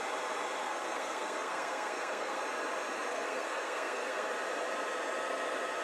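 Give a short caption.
Heat gun blowing steadily, a rush of hot air with a steady whine over it, shrinking 3/16-inch heat-shrink tubing over a sewing machine motor's lead wires.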